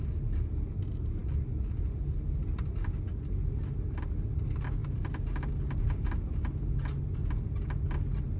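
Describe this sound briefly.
Steady low rumble inside the cabin of an Airbus A330-300 rolling on the ground after landing, with many small rattles and clicks from the cabin fittings.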